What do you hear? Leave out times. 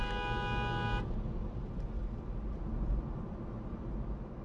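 Car interior road and engine rumble heard through a dashcam.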